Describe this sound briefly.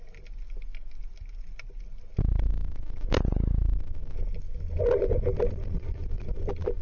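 Underwater sound through an action camera's waterproof housing.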